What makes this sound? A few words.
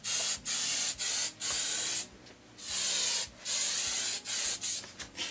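aerosol spray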